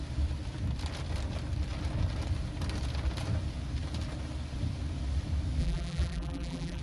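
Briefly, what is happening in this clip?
Heavy rain pattering on a car's windshield and roof, heard from inside the cabin, over a steady low rumble of the car running on the wet road.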